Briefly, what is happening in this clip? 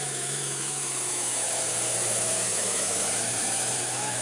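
Modified Farmall 450 hot farm pulling tractor's engine running flat out under load as it drags the weight sled.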